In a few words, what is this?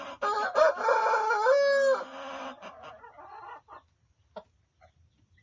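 rooster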